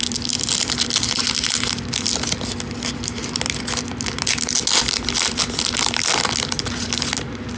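Foil-lined trading-card pack wrapper being torn and peeled open by hand, a dense run of crinkling and tearing. It is loudest a little past halfway and stops shortly before the end.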